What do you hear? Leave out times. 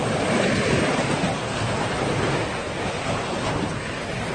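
Small river waves washing up onto a sandy shore, with wind buffeting the microphone.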